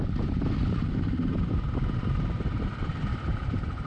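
Motorcycle engine running steadily under way, heard from the rider's seat.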